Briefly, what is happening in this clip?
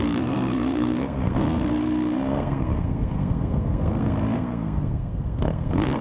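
Dirt bike engine revving hard, its pitch rising and falling with the throttle and gear changes, heard from a camera mounted on the bike.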